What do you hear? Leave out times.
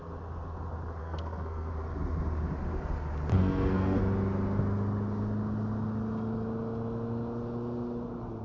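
A motor vehicle's engine running steadily, heard across several shots cut together.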